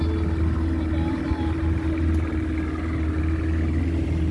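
Small fishing boat's outboard motor running at steady speed, a constant low drone with a steady hum above it, along with the rush of water and wind as the boat moves.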